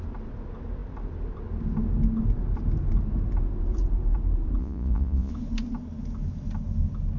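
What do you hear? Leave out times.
Inside the cabin of a 2021 Audi A4 Avant on the move: a steady low road and engine rumble whose pitch rises and eases a few times as the car speeds up and slows. A few faint clicks show up along the way.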